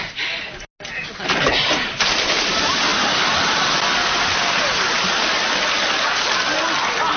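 Water spraying hard from a hose onto a person: a steady, even hiss that starts suddenly about two seconds in and keeps going.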